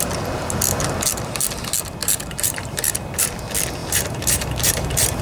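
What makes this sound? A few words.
ratchet wrench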